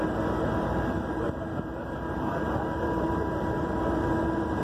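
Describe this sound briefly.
Rumble of a passenger train rolling slowly along the track, heard from an open side of a car, with wind buffeting the microphone and a steady tone running underneath.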